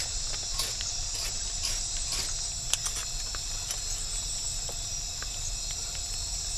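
Steady high-pitched chorus of crickets and other night insects, with scattered sharp crackles from a small kindling fire of dry grass and bamboo sticks as it catches.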